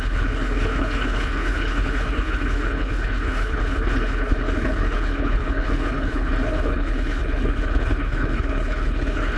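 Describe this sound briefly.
2013 Harley-Davidson Road King Classic's Twin Cam 103 V-twin engine running steadily while the motorcycle is ridden along a road, heard from a camera mounted on the bike.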